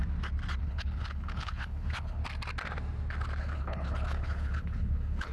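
A wooden match being handled in its box and struck against the box's striker, a run of small dry clicks and scrapes ending in the scratch of the strike as the match catches.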